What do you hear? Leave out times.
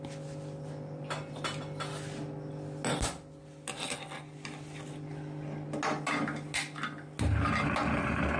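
Scattered clinks and knocks of a steel bowl, spoon and a kadhai being handled on a gas stove.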